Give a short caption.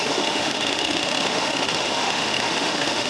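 The 16-horsepower Briggs & Stratton industrial V-twin petrol engine that powers a 1.6-inch-scale EMD F7 riding locomotive runs steadily while pulling the train along the track.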